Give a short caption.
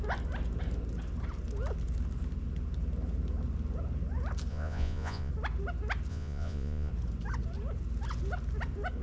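Quail feeding on seed scattered on concrete: a steady stream of quick, soft ticks and chips, thicker in two stretches, over a low steady hum.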